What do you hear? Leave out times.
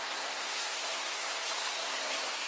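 Soft, steady rain falling: an even hiss made of countless fine drop ticks, with very little low rumble.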